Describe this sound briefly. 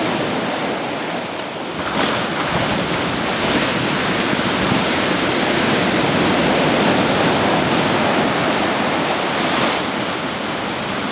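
Ocean surf.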